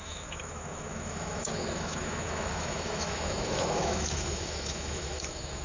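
Steady high-pitched drone of insects such as crickets or cicadas, unbroken throughout, with a few short clicks over it, the sharpest about one and a half seconds in.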